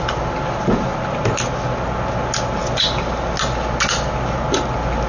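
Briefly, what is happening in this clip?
Close-up eating mouth sounds.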